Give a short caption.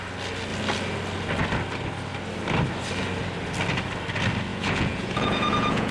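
Heavy machinery running at a demolition site, with scattered sharp metal knocks and clanks.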